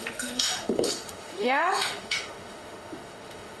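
A quick run of light clinks and clatter in the first second, like dishes and cutlery being handled, followed by a voice saying one short word.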